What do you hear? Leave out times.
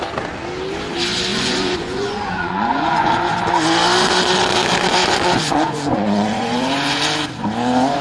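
Drift cars' engines revving hard, the pitch climbing and dropping again and again as they slide through corners, with the steady hiss and squeal of tyres spinning on the asphalt.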